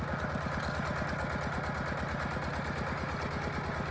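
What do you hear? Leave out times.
Kubota two-wheel walking tractor's single-cylinder diesel engine running steadily under load, with a rapid, even beat of firing pulses.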